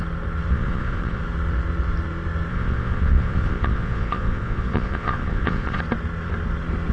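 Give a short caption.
Small boat moving through choppy water.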